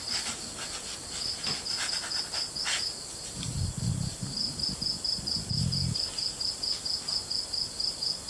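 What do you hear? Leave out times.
A cricket chirping in a steady run of rapid, high-pitched pulses.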